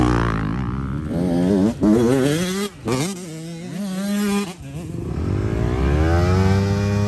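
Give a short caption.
Motocross dirt bike engines revving, their pitch climbing and dropping as the riders accelerate and back off.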